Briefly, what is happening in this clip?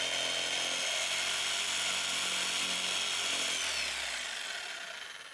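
Cordless drill boring a starter hole through an MDF sheet in a few short bursts.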